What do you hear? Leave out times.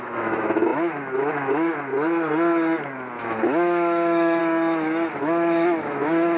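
Dirt bike engine revving hard around a motocross track, its pitch climbing and falling again and again with the throttle.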